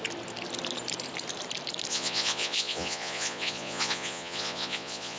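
Yellow Labrador retriever eating kibble from a bowl of water, crunching and slurping in a rapid, irregular run of wet clicks.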